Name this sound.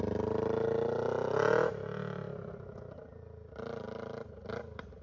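motorcycle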